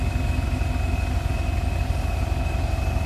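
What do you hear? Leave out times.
Off-road Mitsubishi Triton pickup's engine idling steadily.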